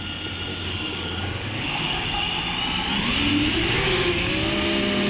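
FPV racing quadcopter's brushless motors spinning, a steady whine that rises in pitch about three seconds in as the throttle comes up.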